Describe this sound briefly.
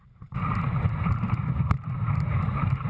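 Dog sled moving over snow: a loud, steady rumbling and scraping noise of the sled runners, mixed with wind on the microphone.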